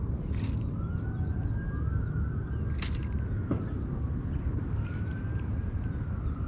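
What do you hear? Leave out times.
A faint emergency-vehicle siren wailing.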